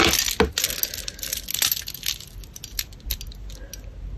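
Strung beads and costume jewellery clicking and clinking against each other as they are picked up and handled: a scattering of short clicks, the sharpest a little under two seconds in, thinning to faint ticks.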